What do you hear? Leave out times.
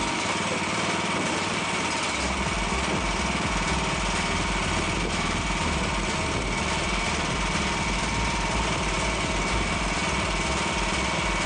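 Chinese mini excavator's small engine idling steadily, with a thin steady whine over it.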